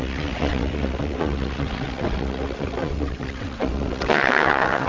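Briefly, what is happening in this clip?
Gunfire.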